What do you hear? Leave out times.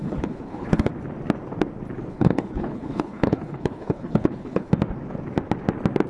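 Fireworks display.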